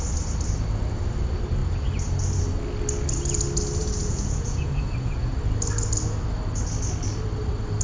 chemin du golf, Viviers-du-Lac, France - ambiance du soir
Chemin du Golf stridulations d'insectes cliquetis de rouges_gorges das la pénombre. Circulation en arrière plan, léger vent de nord.